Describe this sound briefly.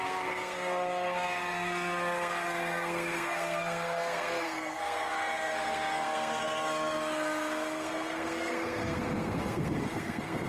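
Radio-control model airplane's motor and propeller droning in flight.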